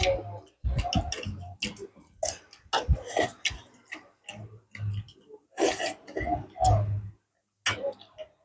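Eating at the table: chopsticks clicking and tapping against porcelain bowls in a run of short, irregular ticks, with chewing and slurping of sour soup from the bowls.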